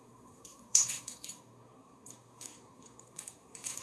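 Crunchy bites and chewing of sweet peppers stuffed with cream cheese and Takis: a sharp crunch about a second in, then a scatter of smaller crunches.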